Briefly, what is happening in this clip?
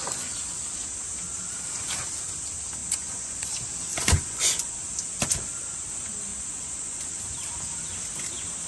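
Scattered knocks and taps on a wooden dugout canoe as a fishing net is hauled over the side and a fish is picked out of the mesh.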